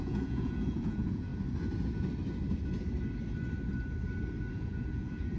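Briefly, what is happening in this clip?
Empty coal cars of a long freight train rolling past, a steady rumble and rattle of wheels on the rails, with steady high ringing tones running through it.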